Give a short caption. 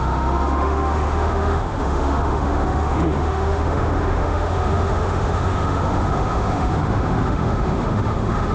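Sport motorcycle engine running under way, its pitch rising with acceleration and dropping with gear changes and throttle-off, with wind rumble on the microphone.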